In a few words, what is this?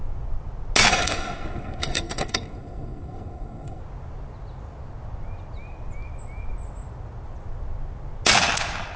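air rifle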